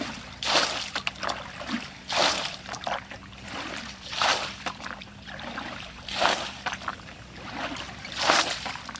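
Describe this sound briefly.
Muddy water being bailed from a shallow pool with a plastic bucket.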